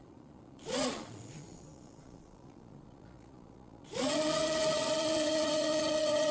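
Two small coreless DC motors with plastic propellers on a toy boat, wired straight to a battery: a brief whir as they spin for a moment about a second in, then they start at about four seconds, rising quickly in pitch, and run on with a steady high whine.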